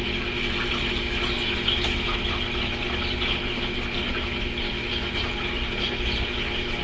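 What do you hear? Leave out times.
Aquarium pump running steadily: a constant motor hum with the rush of moving water.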